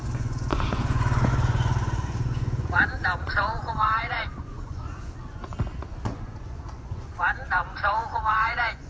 Speech > Solo speech
Bánh Đồng Xu Phô Mai Đây
Man sell food. Record use i Phone 7 Plus smart phone 2025.09.16 06:21
business, male, man, sell, voice